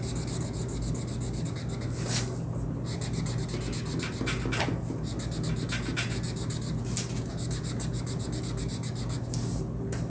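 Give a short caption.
Felt-tip marker rubbing back and forth on paper in quick scratchy strokes, colouring in, with a few light knocks on a wooden table. A faint steady hum sits underneath.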